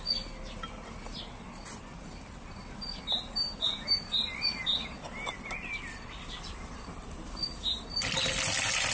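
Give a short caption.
Small birds chirping in short repeated phrases throughout.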